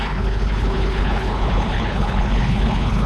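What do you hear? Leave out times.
Mercedes-Benz G500's V8 idling just after a start.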